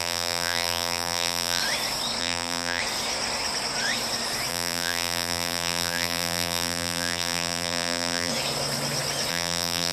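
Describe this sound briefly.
Outdoor insect chorus: a steady high-pitched drone, with short falling chirps repeated over and over.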